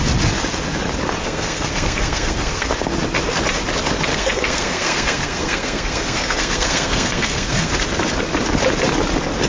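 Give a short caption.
Fat tires of an electric bike rolling over dry fallen leaves on a dirt trail: a steady rustle and crackle with many small ticks.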